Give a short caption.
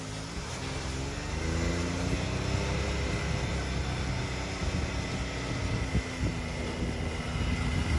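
Side-by-side UTV engine running under changing throttle on a rough trail, its pitch rising and falling again and again, over a low rumble and rattle from the machine, with a couple of sharp knocks.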